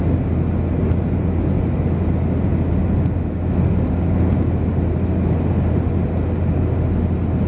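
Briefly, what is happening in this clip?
Steady in-flight cabin noise of a Boeing 737-900ER, heard from a window seat over the wing: a low, unbroken drone of its CFM56-7B turbofan engines and the air rushing past the fuselage.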